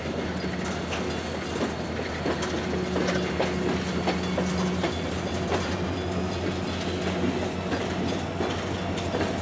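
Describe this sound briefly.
A coal train's hopper cars rolling through a grade crossing: a steady rumble of steel wheels on rail with a quick clickety-clack over the rail joints.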